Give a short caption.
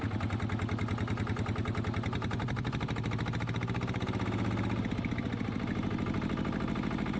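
Single-cylinder horizontal diesel engine of a Yanmar walking tractor running under load as it drives cage wheels through a flooded rice paddy, its speed rising and dipping now and then.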